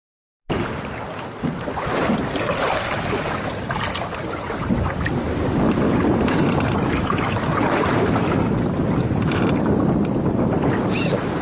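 Wind noise on the microphone over water lapping around a small boat, starting abruptly about half a second in and continuing steadily.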